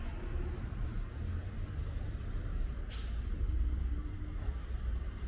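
Steady low rumble of city street ambience, with a brief sharp hiss about three seconds in.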